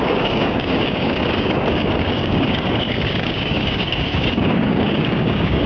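Wind buffeting the camera microphone during a downhill ski run, mixed with the hiss and scrape of skis on packed snow.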